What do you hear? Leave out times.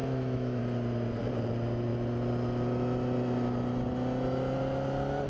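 Honda CBR1000RR-R Fireblade SP's inline-four engine heard on board, its pitch climbing under acceleration in several pulls, dropping suddenly at gear changes and falling away as the throttle closes between them.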